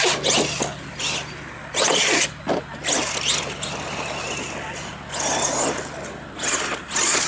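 Radio-controlled monster truck driving hard on a dirt course, its motor revving in several short bursts with tyres spinning and throwing dirt.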